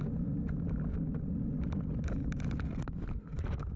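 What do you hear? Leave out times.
Santa Cruz mountain bike rolling fast on pavement: its tyres make a steady humming rumble.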